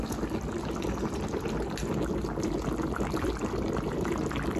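Curry simmering in a metal karahi on a gas burner: a steady, fine bubbling crackle, with one light tick about two seconds in.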